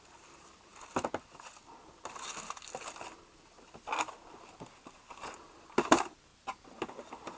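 Cardboard box and its packaging being handled: scattered knocks and rustles, a second of rustling about two and a half seconds in, and the loudest knock about six seconds in.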